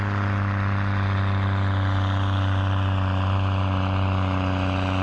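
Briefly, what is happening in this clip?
Pulling tractor's engine at full throttle through a pull.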